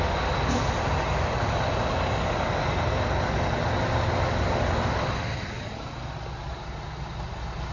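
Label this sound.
truck engine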